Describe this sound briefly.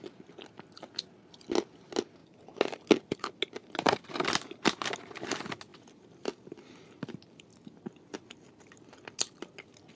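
Close-miked chewing and crunching of cookies eaten with blue clay paste: many sharp crunches at an uneven pace.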